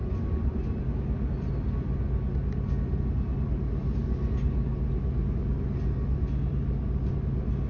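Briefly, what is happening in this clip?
City bus engine idling with a steady hum, heard from inside the cabin.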